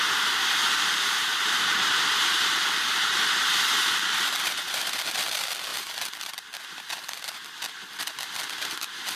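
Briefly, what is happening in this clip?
Ground fireworks fountain spraying sparks with a loud, steady hiss.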